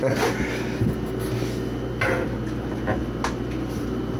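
A wooden kitchen cabinet door being opened and handled: a few light clicks and knocks, spread about a second apart.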